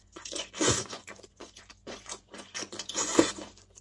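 Close-up eating sounds of braised sheep's-head meat being bitten, torn and chewed: many short, irregular mouth and tearing sounds, louder about a second in and again just past three seconds.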